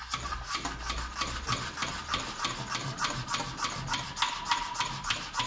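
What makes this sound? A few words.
hand pump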